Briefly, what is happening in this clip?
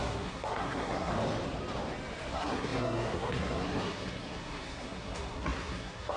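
Bowling alley din: balls rolling down the lanes and pins being knocked down, with a few sharp knocks and background chatter.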